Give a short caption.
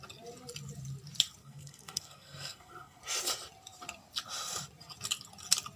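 Close-miked chewing of a mouthful of food, with a few short crisp crunches and soft squishing as fingers mix rice and curry on a steel plate.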